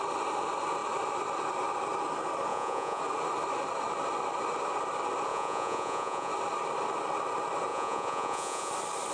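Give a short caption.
1905 Reid two-cycle hot-tube oilfield engine being turned over with an air starter.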